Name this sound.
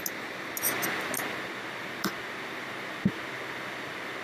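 mouse click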